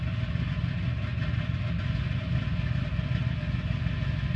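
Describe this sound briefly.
1970 Chevrolet El Camino's 565-cubic-inch big-block V8 with a full roller valvetrain, just started and idling steadily through its exhaust.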